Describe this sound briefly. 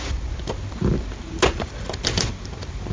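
Metal tweezers clicking and scraping against a TV backlight LED strip while prying off a defective SMD LED: scattered sharp clicks.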